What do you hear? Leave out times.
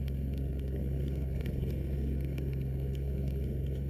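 John Deere Gator 855D utility vehicle driving on a dirt track, its three-cylinder diesel engine running with a steady low drone, heard from beside the front-left wheel.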